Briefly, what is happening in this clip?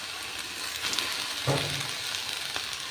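Washed shrimp sizzling in a hot wok with no water added yet.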